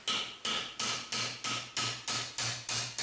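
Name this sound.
hammer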